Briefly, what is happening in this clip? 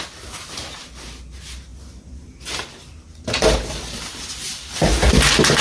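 Plastic packaging crinkling and rustling as items are handled.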